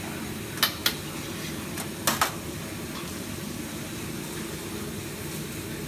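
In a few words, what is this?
wok burner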